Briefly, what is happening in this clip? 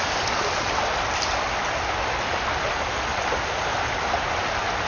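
Shallow rocky creek running steadily.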